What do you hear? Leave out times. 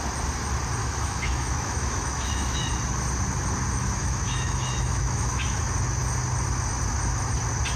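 Outdoor insect chorus: a steady, high-pitched drone of insects, typical of crickets, over a low rumble.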